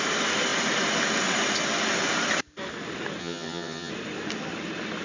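Diesel train running at the platform, a loud steady engine noise. About two and a half seconds in, the sound drops out for an instant at a tape cut and comes back as a quieter steady train noise.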